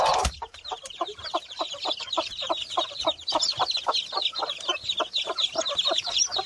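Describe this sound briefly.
Chickens clucking over a constant chorus of high, rapid peeping from chicks.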